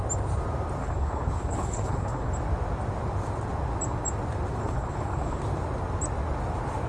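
Outdoor ambience: a steady low rumble, with faint, very short, high-pitched bird notes scattered through it about seven times.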